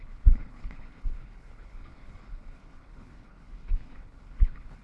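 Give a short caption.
Ocean surf washing over shoreline rocks, a steady rushing wash, with wind buffeting the microphone in a few irregular low thumps.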